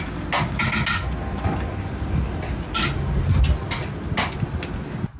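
Cups, utensils and café equipment clinking and knocking behind a coffee-stand counter, a dozen or so sharp clicks, some with a short ringing tone. A brief hiss comes near the end.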